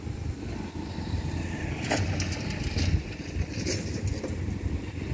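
Low, steady rumble of an approaching diesel commuter train, with two sharp knocks about one and a half and three and a half seconds in.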